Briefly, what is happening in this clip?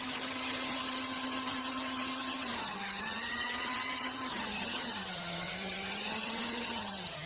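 Electric drill boring holes through sheet metal: the motor whine dips as the bit bites under load and climbs back as it eases, over and over.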